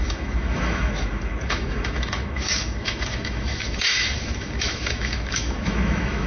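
A few sharp plastic clicks and taps as the circuit board of a Huawei B612 router is pressed and seated back into its plastic housing. The loudest click comes about four seconds in.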